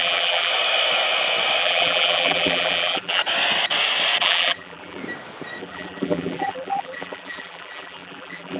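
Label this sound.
radio scanner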